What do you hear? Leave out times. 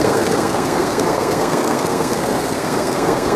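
Rain falling steadily on a paved road, an even hiss.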